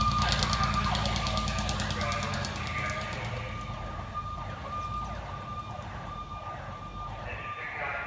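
Sirens of a 1999 Pierce Dash 105-foot quint fire truck on an emergency run, a steady high siren tone over rising-and-falling siren sweeps, growing steadily fainter as the truck drives away, with the diesel engine's low rumble underneath.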